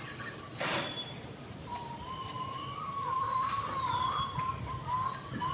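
Birds calling: a high whistled note that falls in pitch, repeated about once a second, joined from about two seconds in by a lower, wavering call. A single sharp click about a second in is the loudest sound, over a steady high hiss.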